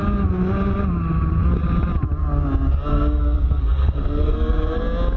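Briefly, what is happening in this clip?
Onboard sound of a 125cc two-stroke TaG racing kart engine at race pace.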